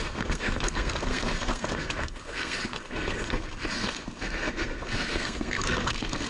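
Whyte S150 full-suspension mountain bike rolling fast over loose stones and gravel. The tyres crunch and the bike rattles and knocks over the rocks in quick, irregular clatters, over a steady low rumble of wind on the action camera's microphone.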